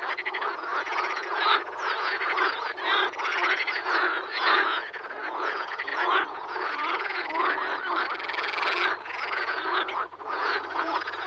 crazy frogs at concert, little pond behind the dike
Germany, 23 May 2010